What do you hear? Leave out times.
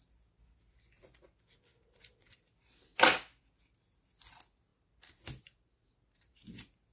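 Small hand cutting tool snipping plastic model-kit parts.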